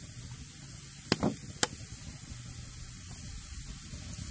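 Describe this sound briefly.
Burgers sizzling in a hot frying pan over an open fire.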